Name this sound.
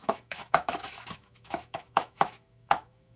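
cardboard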